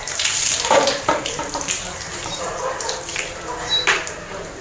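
Water poured from a plastic jug splashing onto a dog's wet coat, loudest in the first second or so, then quieter splashing and dripping as the fur is rubbed by hand.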